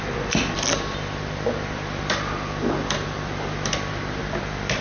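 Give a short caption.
Small magnetic balls clicking sharply as they snap together, one click at a time at irregular intervals.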